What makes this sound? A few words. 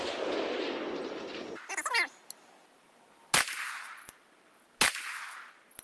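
rifle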